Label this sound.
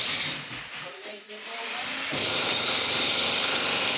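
power tool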